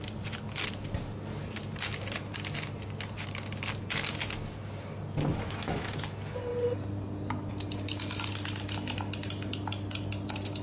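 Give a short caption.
Handling sounds of a metal spring-release cookie scoop portioning dough onto parchment paper on a baking tray: scraping, paper rustling and small clicks.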